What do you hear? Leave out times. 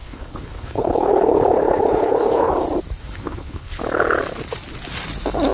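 Platypuses in their nesting burrow making low, raspy calls.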